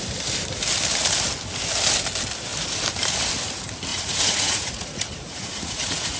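Leafy branches and vines rustling and crinkling as they are handled and pressed into place, in repeated swishes about one a second.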